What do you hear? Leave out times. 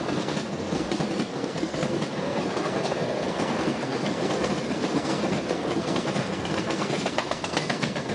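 A string of empty coal cars rolling past, with wheels clacking over rail joints and the steel car bodies rattling.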